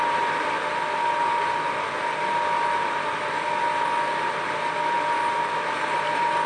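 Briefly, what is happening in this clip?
Small electric motor of a sanitizer pumping system, switched on through the timer's relay, running steadily with a constant whine.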